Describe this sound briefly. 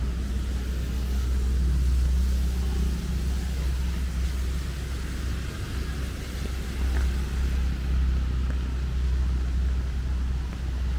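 Steady rain with passing road traffic.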